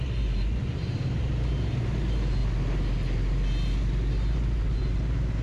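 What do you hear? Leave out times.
Heavy road traffic heard from a moving Honda Beat scooter among motorcycles and container trucks: a steady engine and road rumble.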